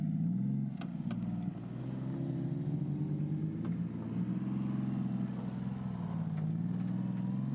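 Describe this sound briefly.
Engine of a Honda Acty 4WD kei truck, a small three-cylinder, driving slowly over a dirt forest track. The revs rise and fall again and again as it works over the uneven ground, with a few light clicks and knocks from the truck.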